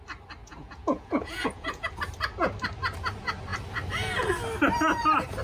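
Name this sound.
laughter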